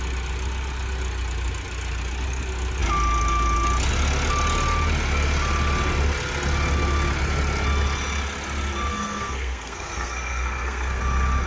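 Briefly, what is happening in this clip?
Rough-terrain forklift's engine running as it moves in and lifts a car.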